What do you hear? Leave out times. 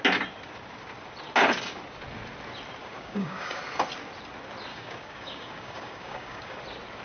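Hand tools being handled at a workbench.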